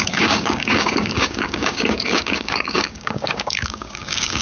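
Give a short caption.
Crispy battered fried chicken, sauced with garlic, being bitten and chewed close to the microphone: the crust crunches and crackles.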